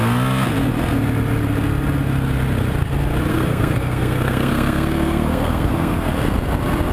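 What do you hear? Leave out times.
Off-road dirt bike engine running hard on a dirt trail, revving up and down as the throttle is worked.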